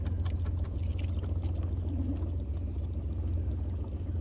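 Boat motor running at a low idle with a steady low rumble as the boat creeps along a crab trotline, with faint scattered clicks over it.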